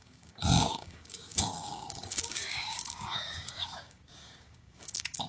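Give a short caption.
Wet chewing and crunching mouth noises, as of someone munching with exaggerated chomps.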